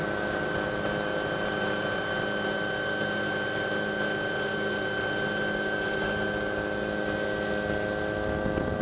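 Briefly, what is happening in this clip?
Camera helicopter's turbine and rotor running steadily, heard from on board as an unchanging drone with several held tones.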